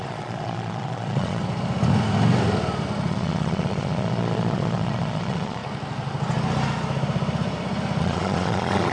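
Harley-Davidson touring motorcycle's V-twin engine running at low speed in slow traffic with a fast, uneven beat, the pitch rising near the end as the bike picks up speed.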